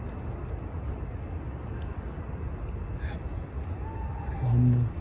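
Night insects chirping: a high chirp repeats about once a second over a steady, fainter high insect drone. A short low hum sounds near the end.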